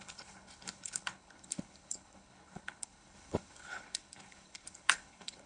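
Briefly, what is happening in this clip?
Small metal parts of an Abu Garcia Ambassadeur 1500C baitcasting reel clicking and clinking as the reel is taken apart with a screwdriver and its side plates and pieces are handled and set down. Scattered single clicks, with a few louder clusters of clinks, over a faint steady hum.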